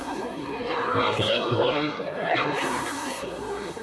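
A crowd of young schoolchildren talking and calling out all at once, a steady hubbub of many overlapping voices.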